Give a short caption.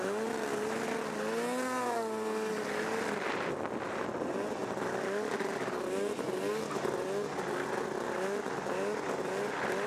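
Ski-Doo snowmobile engine running under load through deep powder, its pitch wavering with the throttle.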